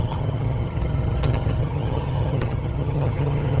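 Motorcycle engine running at road speed with steady wind and road noise, heard from a helmet-mounted camera, growing slightly louder about a second in.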